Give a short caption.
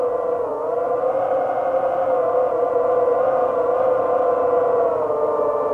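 A sustained, wavering pitched drone with overtones, sliding slowly up and down in pitch without a break.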